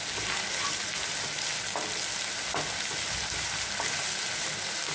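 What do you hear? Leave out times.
Onion, green chillies and curry leaves sizzling in oil in a non-stick kadai, stirred with a wooden spatula, with scattered small scrapes and ticks.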